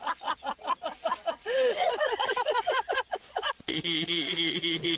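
A person laughing in quick, evenly repeated bursts, the laugh stretching into longer rising and falling sounds. About four seconds in it cuts off and a steady hum takes over.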